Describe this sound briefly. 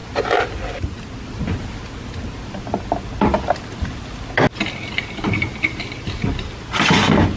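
Kitchen handling sounds as bowls and a spoon are used while measuring baking ingredients: a string of separate sharp clicks and knocks.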